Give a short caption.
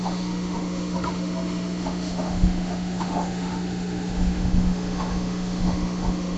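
Nest-camera microphone audio at a bald eagle nest at night: a steady hum with scattered soft clicks and ticks.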